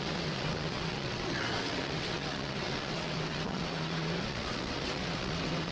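Steady low mechanical hum of a room fan or air-conditioning unit, with one sharp thud a little past halfway as a foot lands during a lunge on the gym floor.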